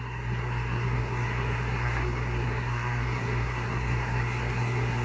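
Steady background hum with an even hiss above it, unchanging throughout, with no speech.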